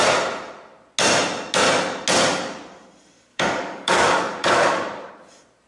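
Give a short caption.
Repeated striking blows knocking a hardwood panel's pins down into the slots of its mating board to close a wood joint. The blows come in quick groups of two to four, each ringing briefly, with short pauses between groups and a few softer knocks before them.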